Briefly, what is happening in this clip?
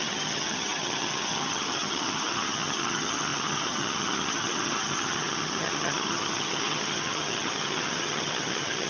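Water of a stream rushing steadily over rocks, a constant loud hiss with no pauses.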